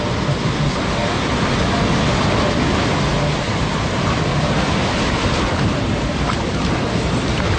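Small Caribbean surf breaking and washing up the sand in a steady rush, with wind buffeting the microphone.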